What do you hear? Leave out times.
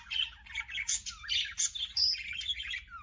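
A pair of budgerigars chattering to each other in a dense, continuous stream of rapid chirps, squawks and clicks.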